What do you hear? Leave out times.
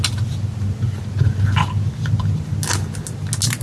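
Thin clear plastic wrap around a fountain pen crinkling and crackling under the fingers as they pick at it, trying to tear it open by hand.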